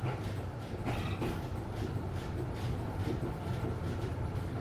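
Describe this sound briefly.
Interior of a 1960 Duewag GT8 tram under way: a steady low rumble of wheels on rails, with scattered clicks and rattles of rail joints and fittings throughout.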